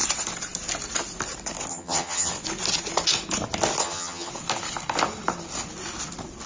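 Bubble-wrap packaging and a paper instruction leaflet crinkling and rustling as they are handled: a busy run of crackles that thins out over the last couple of seconds.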